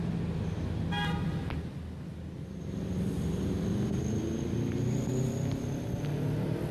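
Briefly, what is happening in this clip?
Vehicle engine and road noise heard from inside the vehicle as it drives.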